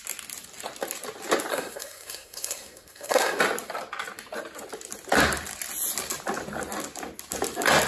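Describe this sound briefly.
Hard plastic toy hauler truck being handled and opened on a wooden floor: scattered clicks and knocks of plastic parts.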